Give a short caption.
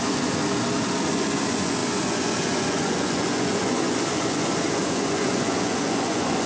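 Pneumatic rivet guns rattling continuously as they drive hot rivets into a riveted steel ship's hull plate, over the steady running of the rivet forge.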